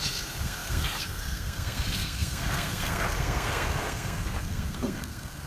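Garden hose with a hose-end sprayer bottle spraying cleaning solution onto an aircraft's propeller and engine cowling: a hiss of spray that swells and eases several times, over a steady low rumble.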